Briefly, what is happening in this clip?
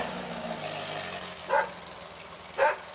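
A dog barking about a dozen times, often in quick pairs, over the distant running of a VW-based dune buggy's 1855cc air-cooled engine.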